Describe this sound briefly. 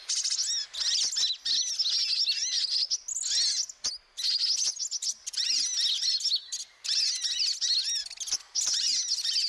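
Sunbird calls played as a bird-trapping lure: a dense, continuous stream of high, quick chirps and twitters, with a couple of brief breaks.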